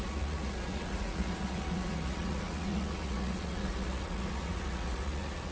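PowerPac PPV636 portable electric clothes dryer running, its fan blowing air into the fabric cover: a steady hum with an even airy hiss.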